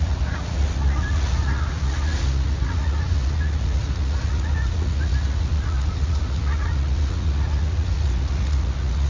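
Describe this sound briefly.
Geese honking in the distance, a scatter of short calls over a steady low rumble.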